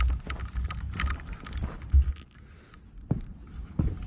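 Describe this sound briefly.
Footsteps on a gravel and dirt path, heard as irregular short scuffs, over a low rumble.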